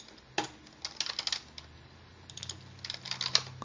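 Typing on a computer keyboard: short, irregular bursts of keystroke clicks.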